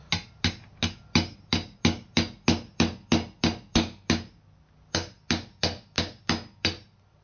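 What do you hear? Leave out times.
Hammer striking a socket used as a bearing driver, tapping a front wheel bearing into a dirt bike wheel hub.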